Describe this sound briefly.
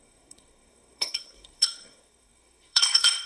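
A metal fork clinking against a glass container while roasted beets are scraped out of it. There are a few scattered clinks.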